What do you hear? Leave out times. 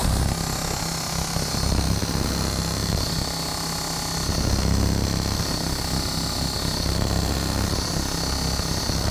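A few light metallic clicks as a twist drill is set in a sharpening jig.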